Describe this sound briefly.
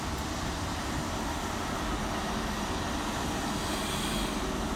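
CrossCountry HST with its Class 43 diesel power car running as it pulls out along the platform, a steady loud engine and wheel noise. After an abrupt cut, a Northern Class 333 electric multiple unit approaches with its traction equipment giving a chord of steady tones that step up and down in pitch.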